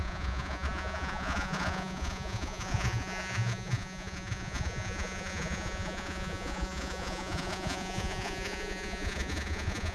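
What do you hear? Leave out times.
Diesel tractor engines running as a line of farm tractors, old and new, drives past one after another.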